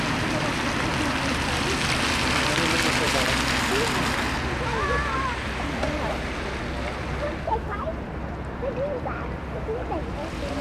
Skwer 1 Dywizji Pancernej WP, Warszawa, Pologne - Multimedialne Park Fontann (d)
Multimedialne Park Fontann (d), Warszawa
Warsaw, Poland